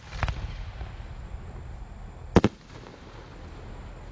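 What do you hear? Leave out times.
Aerial fireworks shells going off.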